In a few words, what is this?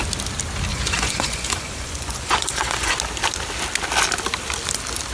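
clicks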